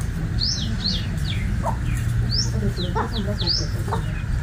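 A small bird chirping repeatedly: quick, high chirps that sweep downward, often in twos or threes, about once a second, faint against quiet outdoor background.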